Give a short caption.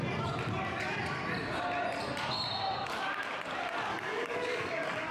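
Live basketball game in a gym: a ball bouncing on the hardwood court amid players, coaches and spectators talking and calling out, echoing in the large hall.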